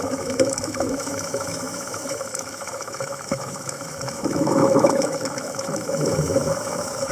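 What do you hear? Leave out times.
A scuba diver breathing through a regulator underwater.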